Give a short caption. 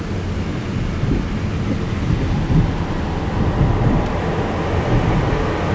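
Steady low rumble and hiss of road, engine and outside noise heard from inside a car's cabin.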